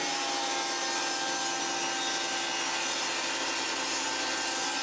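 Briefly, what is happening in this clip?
A Makita stationary woodworking machine's electric motor starts and runs with a steady whine.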